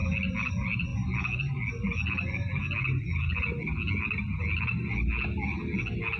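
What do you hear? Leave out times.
A chorus of frogs calling at a lake at night: many short croaking calls overlapping in a dense, steady stream, over a low steady rumble.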